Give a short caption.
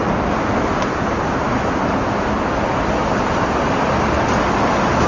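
City street traffic noise: cars and a trolleybus passing on the road.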